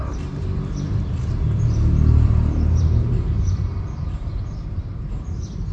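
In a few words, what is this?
birds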